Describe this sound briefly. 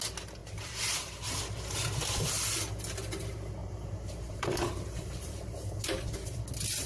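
Dry Creamette angel hair pasta snapped in half by hand and dropped into a pot of boiling water: irregular sharp snaps and crackles over a steady low hum.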